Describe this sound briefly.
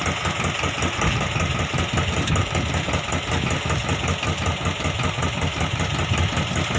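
Fishing boat's engine idling, with a fast, even knocking beat.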